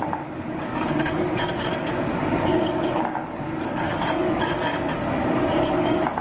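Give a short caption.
Large 32-inch metal shaper planing the top of a cast-iron cylinder head. The cutting tool scrapes across the casting and the machine clatters and clinks in a cycle.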